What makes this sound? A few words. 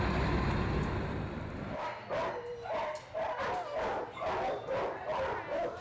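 dog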